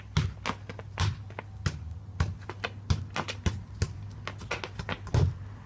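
Studded football boots clacking on patio paving stones as a player runs with a football and touches it, with a hard thud of a kick about five seconds in.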